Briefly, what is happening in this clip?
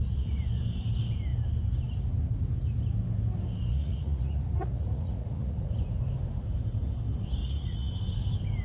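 Pond-side ambience.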